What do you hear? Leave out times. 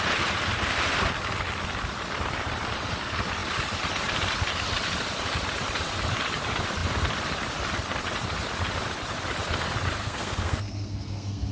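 Express river passenger boats running at speed: a steady heavy engine drone under the rush of wake water and wind.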